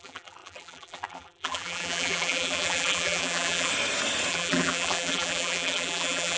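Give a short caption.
Electric hand mixer running steadily, its twin wire beaters whipping eggs and powdered sugar into cake batter in a plastic bowl.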